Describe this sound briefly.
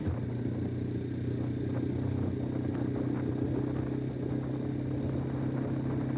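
Motorcycle engine running under way, heard from on the bike.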